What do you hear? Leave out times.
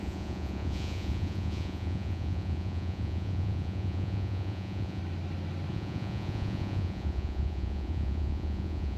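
Scania N94UB bus's rear-mounted diesel engine heard from inside the saloon, pulling the bus along and building speed.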